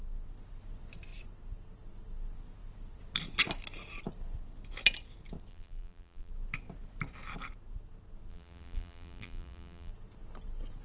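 Knife and fork scraping and clinking on a ceramic plate while cutting fried eggs and bacon: several short strokes, the loudest in the middle, then only a few faint clicks near the end.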